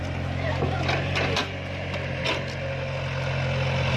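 Mini excavator's diesel engine running steadily, with a few sharp knocks in the first few seconds.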